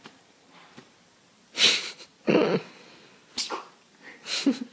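A baby's short breathy snorts and sniffs, about four of them.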